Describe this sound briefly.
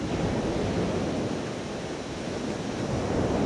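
Surf washing onto a sandy beach with wind buffeting the microphone.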